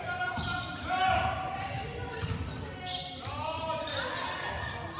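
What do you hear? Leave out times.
A basketball being dribbled on a wooden sports-hall floor during a game, with repeated bounces. Players' and spectators' voices call out throughout, echoing in the large hall.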